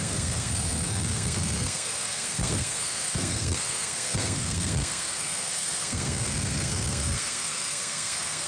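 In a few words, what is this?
jet engine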